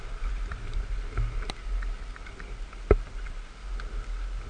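Riding a ski chairlift: a steady low rumble with a few sharp clicks and knocks, the loudest about three seconds in.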